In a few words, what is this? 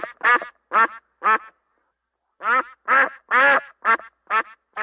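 duck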